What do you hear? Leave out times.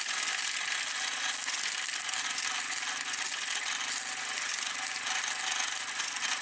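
Pre-war Mamod Minor 1 toy live steam engine running steadily under steam: a fast, even chuffing from its single oscillating cylinder over a constant hiss of steam.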